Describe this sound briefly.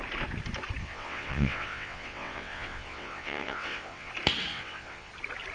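Water splashing and lapping against a canoe's hull under sail, with wind rumbling on the microphone.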